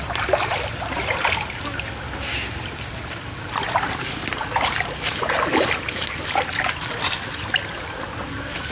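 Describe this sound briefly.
A stream trickling and gurgling, with a scattered series of small plops and splashes over a steady rush of water and a thin high tone.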